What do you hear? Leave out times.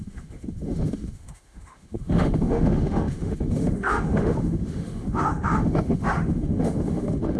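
Large shepherd dogs barking in short, upward-sweeping barks.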